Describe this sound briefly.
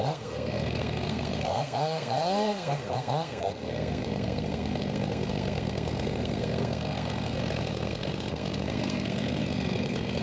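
Stihl MS 500i fuel-injected two-stroke chainsaw running at high revs, cutting into the base of a conifer trunk.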